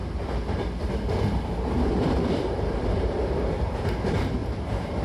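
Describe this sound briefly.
Hankyu commuter train running, heard from inside the car: a steady rumble of the running gear, with the wheels clacking over rail joints in several short clusters.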